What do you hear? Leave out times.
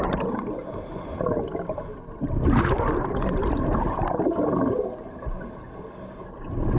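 Scuba diver breathing through a regulator underwater.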